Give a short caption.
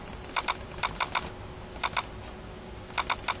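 Computer keyboard keys clicking in short, quick bursts of two to five keystrokes, with pauses between the bursts.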